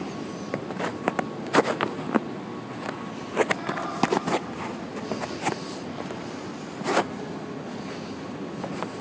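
Scattered light clicks and taps over a steady low hum of an underground metro platform, with a faint thin tone running through it. The loudest click comes near the end.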